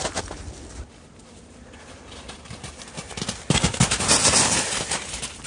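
Footsteps crunching in snow: a short run of crunching at the start, a pause, then a second run about three and a half seconds in lasting a second and a half.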